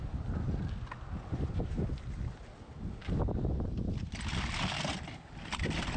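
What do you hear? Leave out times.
Wind buffeting a handheld camera's microphone in uneven gusts.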